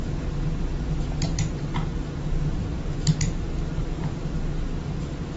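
Computer mouse button clicking: two quick press-and-release clicks about a second in, and two more about three seconds in, over a faint steady low hum.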